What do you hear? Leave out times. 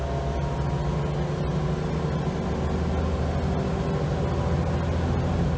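Scania L94UB bus heard from inside the saloon.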